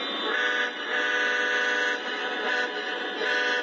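Diesel horn from a Lionel O-scale locomotive's built-in sound system, sounding four blasts, the second the longest, over the steady rumble of the model trains running.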